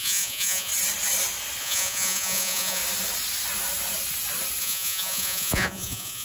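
Compressed air hissing steadily from a blowgun into a tractor tire's valve stem, valve core removed, to force a bicycle inner tube out of the gap and seat the stubborn top bead. The hiss swells in short spurts about half a second in, and a single sharp knock comes near the end.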